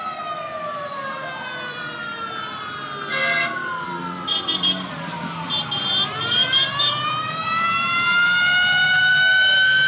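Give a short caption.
Several sirens wail at once, each rising and falling slowly and out of step with the others.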